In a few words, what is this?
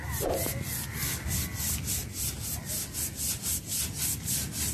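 scraping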